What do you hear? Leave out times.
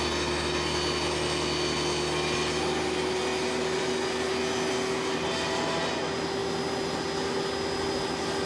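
Portable table saw running with a steady whine, its blade cutting up through a wood-grain laminated panel.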